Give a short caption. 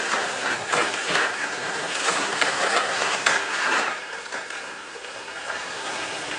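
Hydraulic excavators breaking up a stone arch bridge: masonry and rubble crunching and clattering over the running engines.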